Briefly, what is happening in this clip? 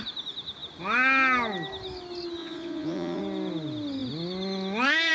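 Two cats yowling at each other in a fight standoff: a long, low drawn-out moaning yowl, broken by repeated louder wails that rise and fall in pitch.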